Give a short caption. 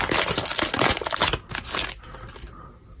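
Foil wrapper of a 2019 Topps Gallery baseball card pack crinkling and tearing as it is ripped open by hand.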